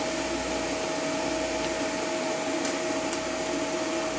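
Steady background hum and hiss with one constant thin tone, and two faint ticks about three seconds in.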